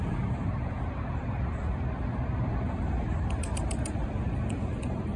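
Steady low outdoor background rumble, with a quick run of short, crisp clicks about three and a half seconds in and a few more near the end.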